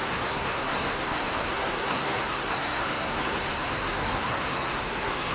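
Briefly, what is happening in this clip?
Steady hiss from a gas stove burner.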